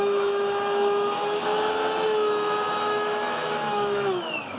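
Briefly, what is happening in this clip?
Hoover Agility Cyclonic bagless upright vacuum running loud while pushed over carpet, its motor giving a steady high whine.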